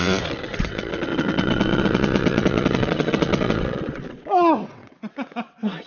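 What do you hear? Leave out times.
Dirt bike engine running under load on a rough trail, its pitch rising and falling with the throttle.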